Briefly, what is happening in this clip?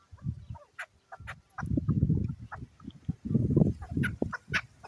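Chukar partridge calling.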